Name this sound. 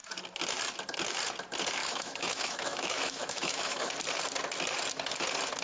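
pachinko machine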